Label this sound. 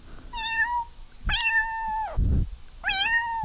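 cat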